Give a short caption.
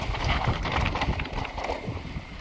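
Mountain bike riding fast down a dirt downhill trail: tyres rumbling over packed dirt and dry leaves, with a constant rattle and clatter of the bike over bumps and a heavy low rumble of wind on the microphone.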